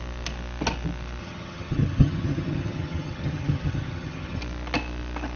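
Steady electrical hum from the stage sound system, with a few light clicks and a cluster of soft low thumps about one and a half to three and a half seconds in, the loudest near the middle: handling noise from instruments being picked up and set between songs.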